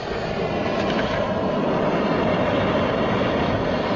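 Handheld propane torch lighting with a click and then burning with a steady roar. It is being used to shrink heat-shrink tubing onto a heavy battery cable.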